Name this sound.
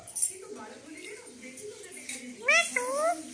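parrot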